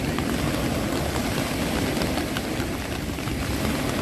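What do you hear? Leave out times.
Ocean surf.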